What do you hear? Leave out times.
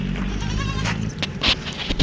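Goats bleating.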